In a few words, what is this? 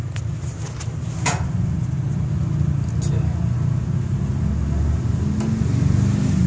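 machinery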